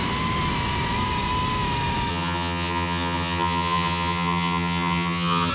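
GEPRC Cinelog 35 FPV drone's brushless motors whining at a high, nearly steady pitch over a rush of propeller and wind noise. The pitch climbs slightly near the end, then drops away abruptly.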